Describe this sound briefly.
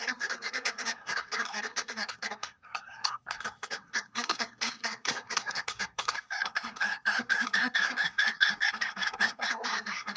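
Aseel chickens clucking and calling continuously in a flock, many short rapid calls.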